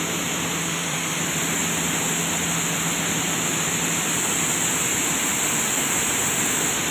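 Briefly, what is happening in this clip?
Grain cleaning and grading machines running: a loud, steady mechanical noise with a low motor hum, the sound of pulses being cleaned and graded.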